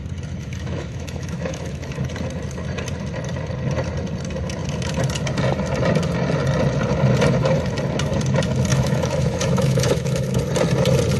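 Hard plastic wheels of a Little Tikes ride-on toy truck rumbling over pavement as it is pushed along. The rumble grows steadily louder as it approaches, with more clicks and rattles in the last couple of seconds.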